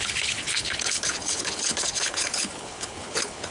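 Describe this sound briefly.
Dry reed stalks being scraped along with a curved knife blade, a string of short scraping strokes.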